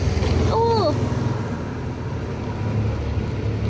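Steady low rumble of a vehicle engine running nearby, with a woman's brief "oh" about a second in.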